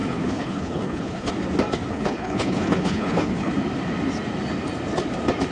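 A steam-hauled passenger train rolling by, its wheels clicking irregularly over the rail joints above a steady rumble.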